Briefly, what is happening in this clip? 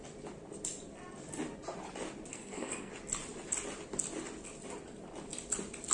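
Close-miked eating with the hands: wet chewing and lip-smacking, with scattered sharp clicks and the soft squish of fingers working rice and curry on the plates.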